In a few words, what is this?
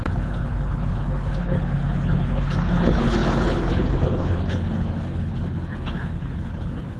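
engine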